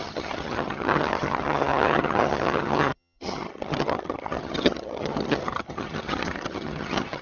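Fat bike tyres crunching and crackling over snow, twigs and leaf litter, a steady run of dense clicks and crunches. The sound cuts out completely for a moment about three seconds in, then resumes with sharper, more separate crackles.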